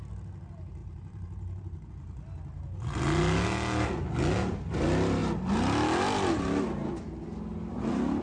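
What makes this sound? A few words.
buggy engine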